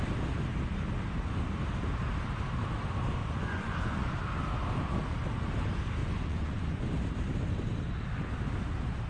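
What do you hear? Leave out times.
Steady low rumble of wind buffeting the microphone and road noise from a vehicle cruising at about 86 km/h on the highway.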